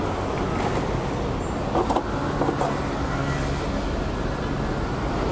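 Heavy Isuzu Giga tanker truck's diesel engine running as the truck creeps forward onto portable axle-weighing pads, over a steady rumble of street traffic. A few short clicks or knocks about one and a half seconds in.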